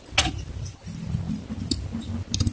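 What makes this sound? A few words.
chip handling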